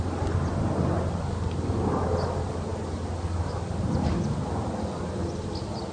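Leonardo AW139 helicopter flying high overhead, heard as a distant, steady low drone from its rotors and twin turbines. Faint, short bird chirps come through now and then.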